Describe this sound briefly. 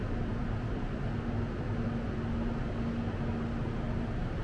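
Steady mechanical rumble of a subway station, with a constant low hum.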